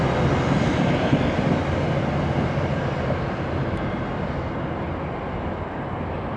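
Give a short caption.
Virginia Railway Express commuter train's bi-level cars rolling past on the rails.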